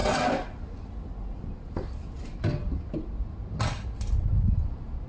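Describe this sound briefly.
Wooden bench parts being handled.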